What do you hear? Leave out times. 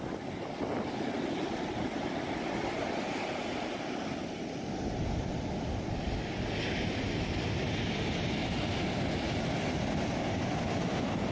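Ocean surf breaking and washing up a sandy beach in a steady rush.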